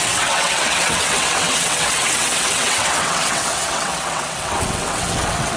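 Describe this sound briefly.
An engine runs steadily while a pump rushes water through hoses into a tank of rock salt, churning it into brine.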